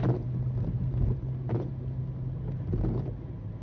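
Car engine hum and road noise heard from inside the cabin while driving on a rain-soaked street, with a swish from the windshield wipers about every second and a half.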